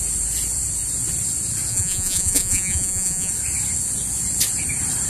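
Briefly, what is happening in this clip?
Insects chirring in a steady, unbroken high drone, over a low rumble, with a few faint sharp clicks.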